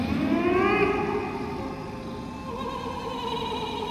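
Choir voices slide upward in pitch together for about a second, then hold long sustained tones.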